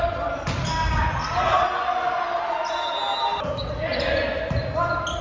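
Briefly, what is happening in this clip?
Players and spectators calling and shouting in a large gymnasium during a volleyball rally, with the sharp knocks of the ball being hit scattered through.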